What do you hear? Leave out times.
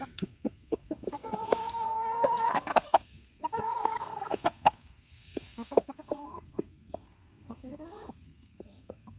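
Chickens, a blue-laced red Wyandotte rooster and his hens, clucking and calling over shared food.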